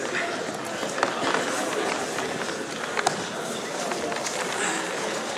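Indistinct background talk from people around a wrestling mat in a gym, with a few sharp clicks, about a half and two and a half seconds in.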